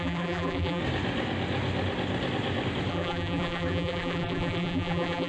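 An engine or motor running steadily, a low even hum.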